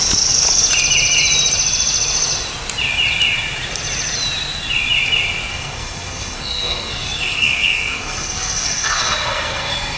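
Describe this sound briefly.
Wild turkeys gobbling in the dark.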